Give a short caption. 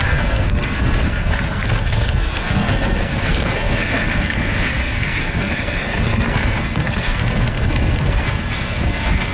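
Dog sled runners sliding over a packed snow trail, a steady rushing noise mixed with wind buffeting the microphone.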